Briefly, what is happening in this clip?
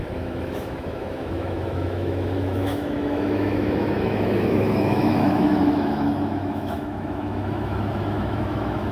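Heavy road traffic of buses and trucks passing on a highway.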